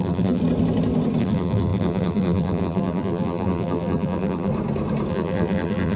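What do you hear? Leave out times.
Electric motors and gearboxes of RC scale crawler trucks whining steadily as they crawl across a steep hillside, the pitch dropping and rising a few times with the throttle.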